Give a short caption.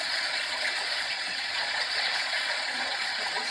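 HoMedics SoundSpa SS-2000 sound machine playing its recorded brook sound: a steady, even rush of running stream water.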